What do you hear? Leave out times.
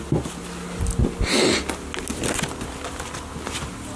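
Border terrier puppy scrabbling into a fabric pop-up pen on wooden floorboards: scattered clicks and rustles of claws and paws on the boards and the pen's fabric.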